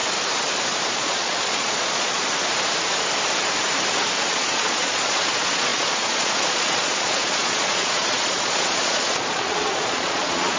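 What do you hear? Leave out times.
Waterfall rushing, a loud, steady noise of falling water.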